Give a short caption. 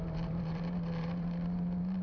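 Volvo Original Cup rally car's engine heard from inside the cabin, driven hard at high revs on a special stage.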